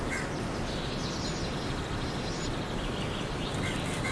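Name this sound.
outdoor ambience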